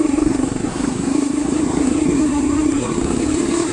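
Motorbike engine running steadily under way, its note rising a little and then easing off about three and a half seconds in.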